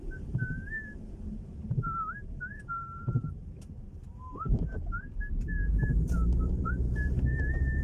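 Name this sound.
whistling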